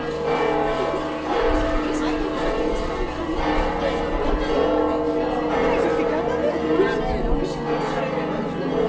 Old City of Jerusalem - Greek Orthodox Processional
Encountering a Greek Orthodox processional in the crowded market of the Old City of Jerusalem. A group of priests leading with staves pounding the ground, followed by a crowd of around 100 people as the bells toll from various churches.
מחוז ירושלים, מדינת ישראל, 1 April